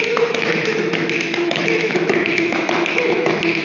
sequenza di bodypercussion javier romero presso il cinquecentesco odeo cornaro